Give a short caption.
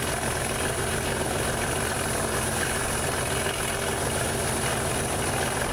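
English Electric Class 37 diesel locomotive's V12 engine working under power, a steady, loud, low pulsing beat that holds without easing.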